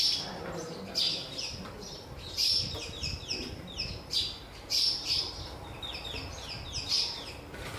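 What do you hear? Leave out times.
House sparrows chirping over and over.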